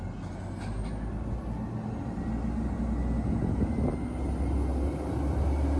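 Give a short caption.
Diesel engine of a 2007 American LaFrance Condor garbage truck running.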